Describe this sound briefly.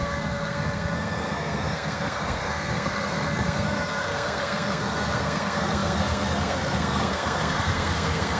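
Rice combine harvester running steadily as it cuts standing rice, its engine hum mixed with mechanical noise.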